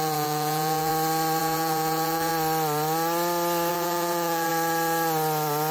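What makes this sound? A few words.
chainsaw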